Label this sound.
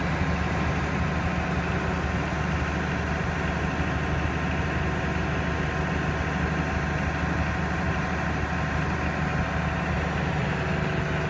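diesel engine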